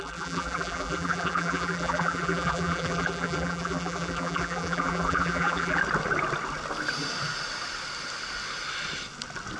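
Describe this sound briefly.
Scuba diver breathing through a regulator underwater.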